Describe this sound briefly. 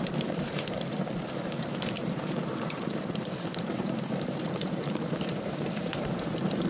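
Wood fire burning in a fireplace, crackling faintly: frequent small sharp pops and a few louder snaps over a soft steady rush of the burning logs.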